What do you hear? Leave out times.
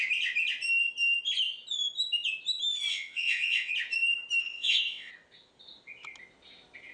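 Oriental magpie-robin (kacer) singing: three long, loud bouts of rapid, varied whistled phrases, with softer scattered notes in the gaps between them.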